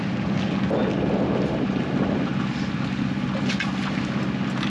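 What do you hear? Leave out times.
Small sailboat's inboard engine running steadily as the boat motors along, with wind noise on the microphone.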